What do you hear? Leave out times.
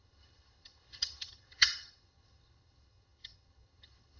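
Long-nosed utility lighter being triggered to light rosemary garnishes.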